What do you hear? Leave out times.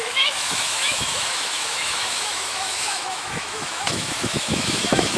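A BMX bike riding a concrete skatepark bowl: tyres rolling over a steady rushing background, with scattered sharp knocks from landings and pedal or peg strikes. Voices are heard briefly now and then.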